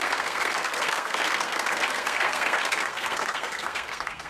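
A roomful of seated people applauding: dense, even clapping that thins out near the end.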